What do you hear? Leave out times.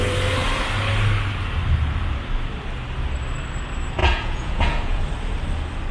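Road traffic: car engines running in slow, congested traffic.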